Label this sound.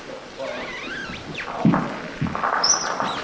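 lawn bowl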